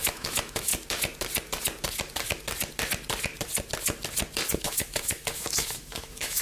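A deck of Lenormand cards being shuffled by hand: a ragged run of quick card snaps, several a second.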